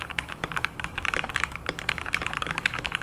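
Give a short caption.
Fast continuous typing on a KBD67 Lite mechanical keyboard with lavender switches lubed with Krytox 205g0 and fitted with switch films, and PBT keycaps.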